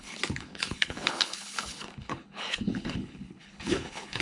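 Cut cardstock being peeled off an adhesive Cricut cutting mat: irregular crackling and paper rustling, densest in the first two seconds, with a few more crackles later.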